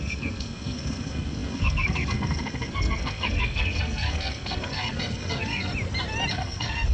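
Many birds calling at once, short chirps and clucks overlapping densely, over a low rumble.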